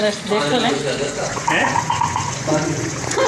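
Mostly people's voices talking, over a steady low hum.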